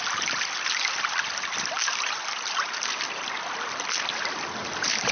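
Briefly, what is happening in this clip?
Floodwater running in a shallow stream over a paved footpath, a steady rushing trickle.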